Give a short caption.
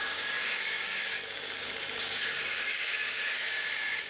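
Belt grinder sanding a wooden scabbard strip.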